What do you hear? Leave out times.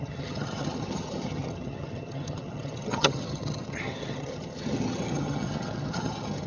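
Gill net being hauled by hand into a small boat: a steady rushing background with scattered sharp knocks and clatters of the net and floats against the hull.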